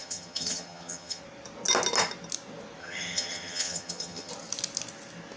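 Light clicks and rustling from handling a makeup brush while pulling it out of a cosmetic bag, with a sharp clatter about one and a half seconds in as the loudest moment.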